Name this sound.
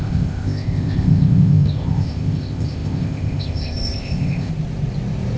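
rumble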